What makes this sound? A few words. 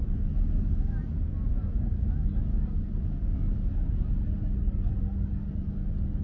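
ferry engine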